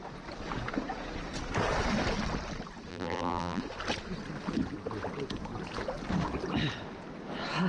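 Seawater splashing and sloshing around an action camera held at the surface by a swimmer, in irregular splashes, the loudest about one and a half seconds in.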